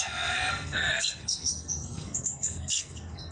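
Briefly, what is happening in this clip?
Crimson sunbird (kolibri sepah raja) singing.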